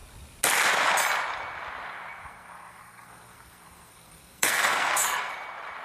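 Two shots from a 9mm AR-9 pistol with an 8-inch barrel, about four seconds apart, each trailing off in a long echo.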